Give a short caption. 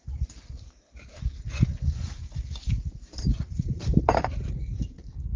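Loose stones scraping and knocking as they are pried up and shifted by hand.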